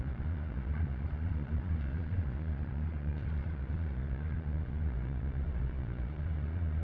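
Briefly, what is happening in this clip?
Steam-hauled passenger train behind the Danish locomotive DSB Q 350 running on the line, a steady low rumble.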